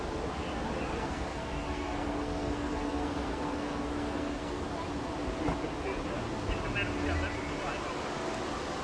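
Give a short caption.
Indoor airport terminal ambience: a steady mechanical hum with a continuous low tone, under faint background chatter of passing people.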